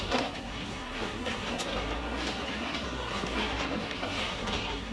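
Backhoe loader's diesel engine running under load as its front bucket breaks into a burning structure, with scattered cracks and knocks of debris over a steady low rumble.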